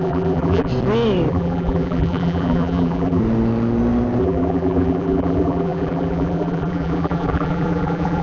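Kawasaki ZX-10R inline-four engine pulling steadily, its note rising slowly as the bike accelerates through a gear. About half a second in, a short tone rises and falls.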